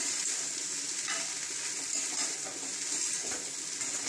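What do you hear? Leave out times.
Chopped okra with grated coconut sizzling in a kadai while a spatula stirs and tosses it, with a few sharper scrapes of the spatula against the pan.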